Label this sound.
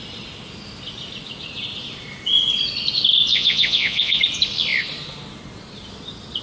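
bird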